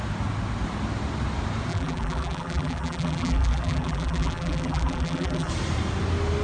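Steady low rumble of a running motor, with a faint tone that rises slightly near the end.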